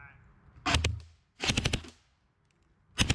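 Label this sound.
airsoft gun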